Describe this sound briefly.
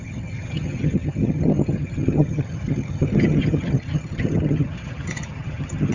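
Wind buffeting a moving camera's microphone: loud, uneven gusts of low rumble.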